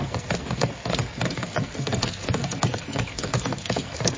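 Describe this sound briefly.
Steady rain.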